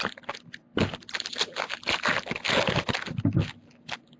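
Foil trading-card pack wrappers crinkling and tearing as packs are ripped open by hand, a dense crackling run lasting about three seconds.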